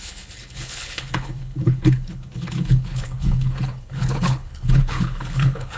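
Close-miked chewing of a mouthful of gravy-covered fries, with soft low mouth thumps about twice a second. In the second half, a plastic fork scrapes and picks up fries from a cardboard box.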